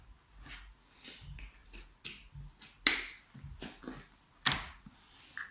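A child's fabric school backpack being handled and fastened: scattered faint rustling with a few sharp clicks, the loudest about three and about four and a half seconds in.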